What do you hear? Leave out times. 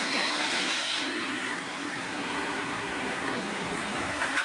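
Street traffic: car engines running and passing at the curb.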